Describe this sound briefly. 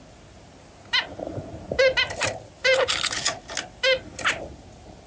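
Zebra finches calling: about fifteen short, beeping calls in uneven clusters.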